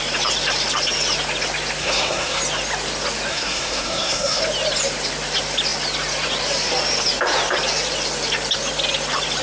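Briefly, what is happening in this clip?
Scattered bird calls and chirps over a faint outdoor background.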